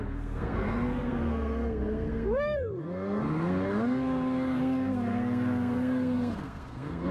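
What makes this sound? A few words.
snowmobile engine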